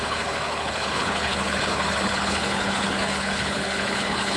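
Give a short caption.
John Deere 6170R tractor's six-cylinder diesel engine running steadily at a low 1500 rpm under the load of ploughing.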